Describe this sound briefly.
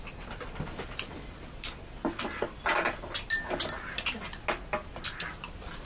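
Eating at a meal: chewing and mouth sounds mixed with many light clicks of a spoon and chopsticks against small bowls and a metal tray.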